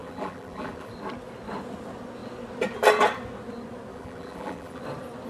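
Honey bees buzzing around an open hive as its frames are handled, with light knocks now and then. A short, louder burst of noise comes about two and a half seconds in.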